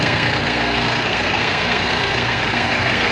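Four-wheel rice-field tractor's diesel engine running steadily as the tractor drives slowly.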